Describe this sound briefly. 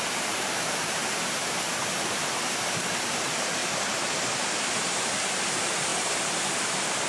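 Waterfall cascading down rock into a pool.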